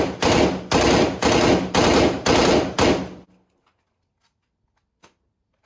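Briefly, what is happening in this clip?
POF CW39 rifle firing.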